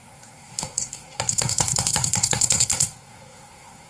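Typing on a computer keyboard: a few key clicks about a second in, then a fast run of keystrokes lasting about two seconds.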